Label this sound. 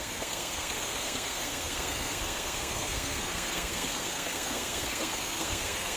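waterfall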